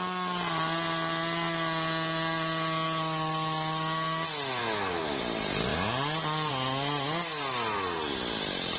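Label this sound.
chainsaw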